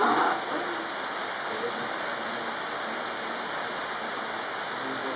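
Steady rain falling, an even hiss that does not let up. A brief voice sounds just after the start.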